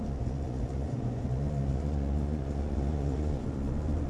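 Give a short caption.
Car interior noise while driving: a steady low engine and tyre rumble.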